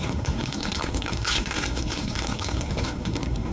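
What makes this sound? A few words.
foil wrapper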